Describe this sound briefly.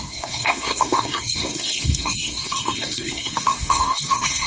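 Mithun (gayal) herd in dry hillside scrub: scattered rustles and snaps of brush as the animals move and graze, with faint animal sounds and some short held tones in between.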